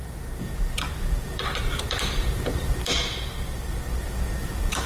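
A handful of sharp, separate clicks and taps from hands working a motorcycle's throttle housing and grip on the handlebar, the loudest about three seconds in with a short ring after it.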